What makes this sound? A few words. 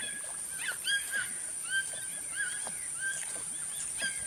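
birds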